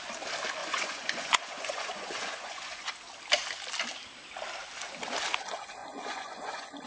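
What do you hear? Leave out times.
Squelching and splashing in mud and puddle water, short irregular splashes.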